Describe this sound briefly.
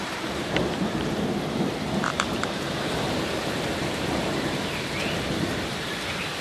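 Thunderstorm: steady rain falling throughout.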